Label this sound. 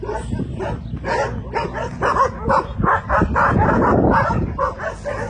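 dog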